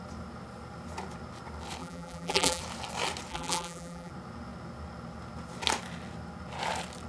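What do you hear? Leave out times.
Handling noises from an instant noodle paper cup and its small seasoning packets being picked up, turned and set down on a wooden floor.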